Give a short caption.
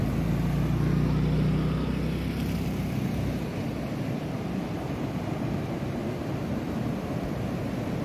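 Steady rushing roar of a river in flood, fast muddy water running high.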